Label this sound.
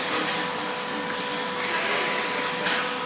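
machine hum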